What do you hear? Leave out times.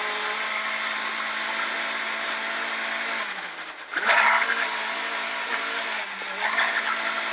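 Volkswagen Golf Mk2 rally car's engine, heard from inside the cabin, running hard at high revs.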